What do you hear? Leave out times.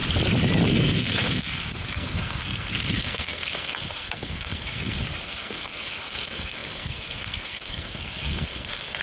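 Fish frying in hot oil in a pan, a steady sizzle, with a few light clicks of a utensil against the pan.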